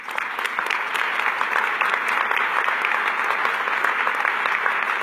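Crowd applauding: many hands clapping densely and steadily, starting just after the beginning.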